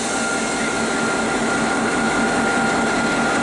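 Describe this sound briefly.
Diesel-electric locomotive engines running, from BL class BL32 and X class X43.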